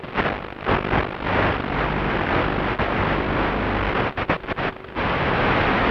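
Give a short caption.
Hiss from an analog FPV video receiver's audio channel, recorded on the DVR. It flickers with brief dropouts as the radio signal varies.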